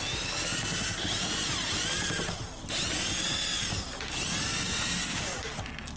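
Cordless drill-driver backing out the screws of an angle grinder's gearbox head in four short runs, its motor whine rising and falling with the trigger. A few light clicks follow near the end.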